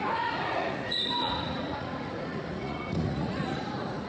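Spectators calling out during a wrestling bout, with a short, high squeak about a second in. A thump comes a little after three seconds, as the wrestlers go down to the mat.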